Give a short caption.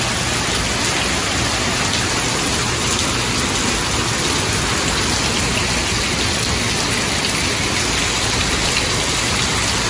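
Steady tropical-storm rain falling, with a few brief low thumps scattered through it.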